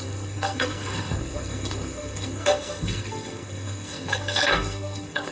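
A steel plate knocking and scraping against the rim of an aluminium kadhai as whole spices, dried red chillies among them, are tipped and brushed into hot oil, with a light sizzle as they land. There are a few sharp clinks, the loudest a little before four and a half seconds in.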